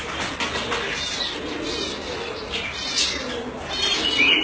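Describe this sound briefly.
Many domestic pigeons cooing together in a steady low murmur.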